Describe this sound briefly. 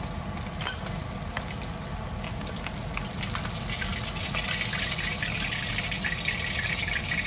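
Puput fish frying in hot oil in a pan: a continuous sizzle with scattered crackles and pops.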